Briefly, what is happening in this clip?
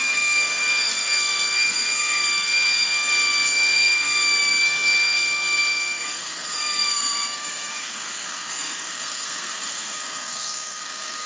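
Handsaw cutting a pine board, runs of rasping back-and-forth strokes with short pauses between them.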